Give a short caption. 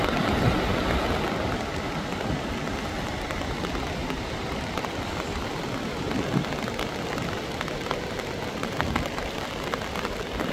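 Muddy floodwater rushing down a rocky gully.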